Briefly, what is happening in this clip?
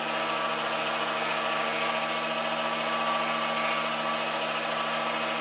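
MDF rose engine lathe running a cutting pass under motor drive: a steady machine whine with several held tones over a hiss, unchanging throughout.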